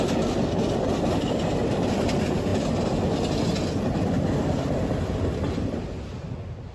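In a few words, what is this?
train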